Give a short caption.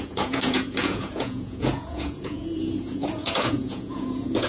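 Scattered irregular clicks and light knocks, as of small objects being handled, over a steady low hum.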